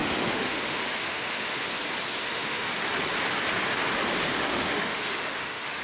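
Sea waves washing in, a steady rush of surf that swells and eases slowly, then fades out near the end.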